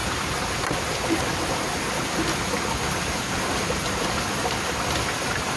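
Camping gear being handled on a plastic folding table: a sharp click about a second in, then a few faint ticks and rustles, over a steady outdoor hiss.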